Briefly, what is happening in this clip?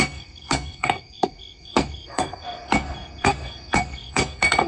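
Blacksmith's hammer striking a hot steel knife blade on the anvil to straighten it where it had bowed. A few single blows come first over a low rushing noise.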